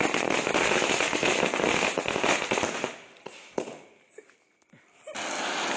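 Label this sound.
firecrackers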